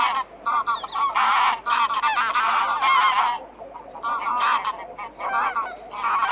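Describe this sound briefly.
Waterfowl calling.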